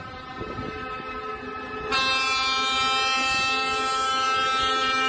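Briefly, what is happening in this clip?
Truck air horns sounding in long held blasts over the traffic of a passing convoy of lorries and cars.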